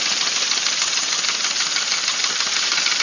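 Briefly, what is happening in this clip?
Compressed air hissing steadily from a blow gun into a small homemade copper-pipe engine that is run on air in place of steam.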